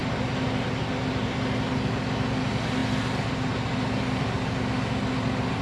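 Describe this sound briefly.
Heuliez GX 317 city bus's diesel engine idling steadily, heard from on board.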